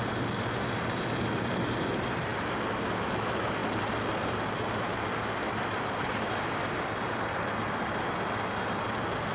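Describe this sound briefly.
Foot-launched powered hang glider's engine running steadily in flight, with a heavy rush of wind over the microphone.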